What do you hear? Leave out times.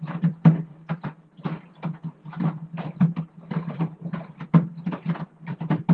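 Front-loading washing machine in its wash cycle: the drum motor hums while wet clothes slosh and splash in the water as they tumble.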